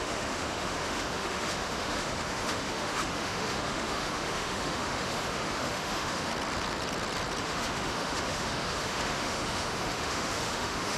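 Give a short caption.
Steady rushing of a fast-flowing trout stream, an even unbroken water noise.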